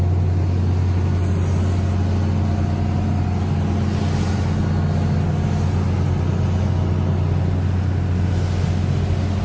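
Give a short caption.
A lobster boat's engine running steadily while underway, a constant low drone with a faint higher whine through most of it, over the wash of water along the hull.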